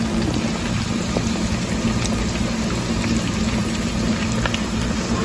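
Pink perch frying in a pan of hot oil: a steady sizzle of bubbling oil with scattered small crackles.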